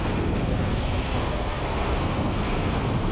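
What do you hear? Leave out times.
Strong wind buffeting the microphone over water rushing along the hull of a J/99 sailboat running downwind in about 25 knots and a rough sea: a loud, steady roar.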